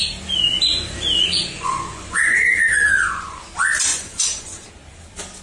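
White-rumped shama (murai batu) whistling: a quick run of short high notes, then a longer arching whistle and one more rising note. A single sharp click comes about four seconds in.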